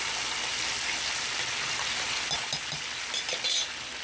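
Ocean perch fillets deep-frying in a pot of hot oil, a steady sizzle. From about two and a half seconds in, a few sharp clicks of the spoon against the pot as the fillets are turned, the loudest near the end.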